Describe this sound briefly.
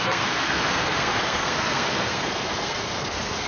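Sea waves breaking and washing up a sand beach: a steady rush of surf that swells in two long surges.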